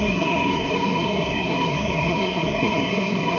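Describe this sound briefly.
The engine of a river boat running steadily while under way: a constant, unchanging drone.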